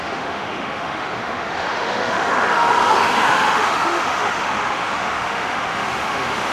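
Boeing 767 airliner's jet engines running as it rolls along the runway, a steady rushing noise that grows louder about two seconds in.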